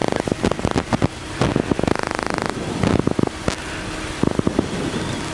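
Crackling, clicking static on the aircraft's radio and intercom audio, with two short bursts of rapid buzzing, one at the start and one about one and a half seconds in.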